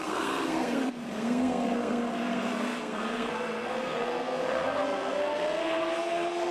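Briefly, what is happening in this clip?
Engines of several sportsman-class open-wheel dirt-track race cars at racing speed.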